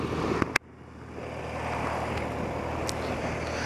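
Old BMW motorcycle riding along a wet road: a steady low engine hum under wind rush and tyre hiss, with a few sharp clicks in the first second. The sound cuts off abruptly just under a second in, and the wind and road noise then build back up gradually.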